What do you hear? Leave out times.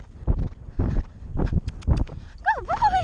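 A horse's hoofbeats drumming on turf at speed, with wind rushing over the helmet-camera microphone.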